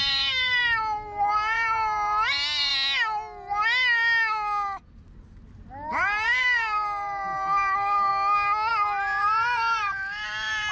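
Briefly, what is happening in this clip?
Two black cats yowling at each other in a standoff, a loud verbal quarrel without fighting: long, drawn-out caterwauls whose pitch wavers up and down, in four long stretches broken by short pauses.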